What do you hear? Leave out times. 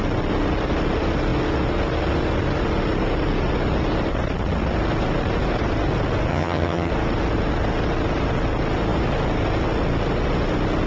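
A 9 hp kart engine running hard, heard up close from the kart itself, loud and continuous, its pitch rising and falling with the throttle through the corners and straights.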